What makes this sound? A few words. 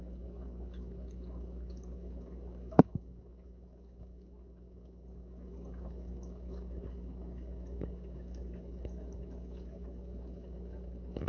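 dripping water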